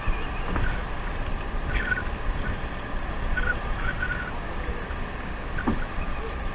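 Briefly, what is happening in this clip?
Wind rumbling on the microphone aboard a boat at sea.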